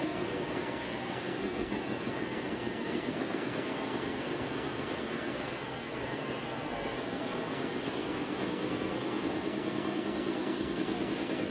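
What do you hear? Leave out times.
Radio-controlled construction models at work: a Liebherr 960 excavator model digging and loading and a tipper truck model driving, giving a steady mechanical motor drone over a noisy hall background.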